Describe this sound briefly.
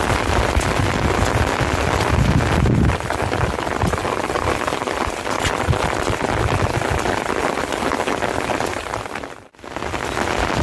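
Steady light rain falling and pattering on surfaces, with fine individual drop ticks.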